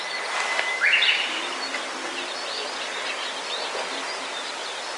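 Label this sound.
bird calls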